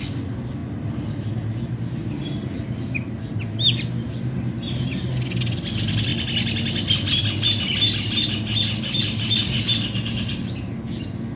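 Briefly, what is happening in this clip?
Small songbirds feeding on the ground chirp in short calls.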